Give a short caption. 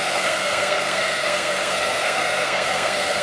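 Ventilation fans of an aircraft paint hangar running: a steady rush of air with a faint steady hum.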